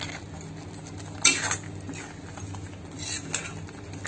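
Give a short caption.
Steel spoon scraping and clinking against the iron kadai in irregular strokes while stirring a thickening milk-cake mixture of milk, mawa and sugar.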